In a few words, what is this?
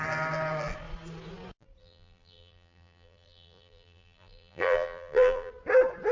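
farm animals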